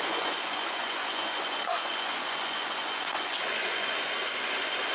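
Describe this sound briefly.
Steady tropical-forest ambience with insects droning on a few constant high pitches, broken by a handful of sharp clicks and taps from a knife whittling wood.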